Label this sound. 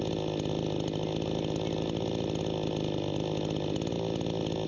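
chainsaw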